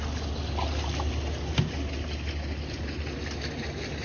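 Steady low wind rumble on the microphone over faint water sounds around a canoe on open water, with one light knock about two seconds in.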